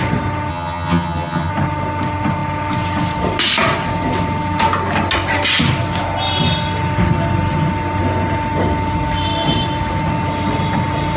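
CNC wire bending machine running: a steady mechanical hum with a constant tone. There is a loud sharp knock about three and a half seconds in, then a quick run of sharp clicks and knocks a second or two later.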